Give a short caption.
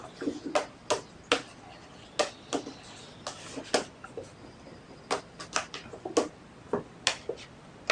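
Kittens playing on toys and hard surfaces.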